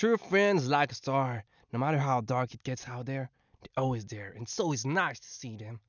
Speech > Solo speech
Surfer dude - A true friend is like a star 2
Subject : Recording my friend going by OMAT in his van, for a Surfer like voice pack. Date YMD : 2025 August 06 Location : At Vue de tout albi in a van, Albi 81000 Tarn Occitanie France. Shure SM57 with a A2WS windshield. Weather : Sunny and hot, a little windy. Processing : Trimmed, some gain adjustment, tried not to mess too much with it recording to recording. Done inn Audacity. Some fade in/out if a oneshot. Notes : Tips : Script : A true friend is like a star, no matter how dark it gets out there, they're always there and always nice to see them.
France, August, VA, Adult, 20s, Male, Surfer, A2WS, RAW, FR-AV2, SM57, mid-20s, In-vehicle, 2025, Mono, English-language, Dude, Single-mic-mono, Tascam, philosophical-bro, Cardioid, Voice-acting